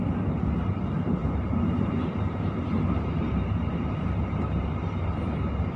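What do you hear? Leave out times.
Steady running noise inside a coach of the Joglosemarkerto passenger train moving at speed: an even rumble of wheels on the rails.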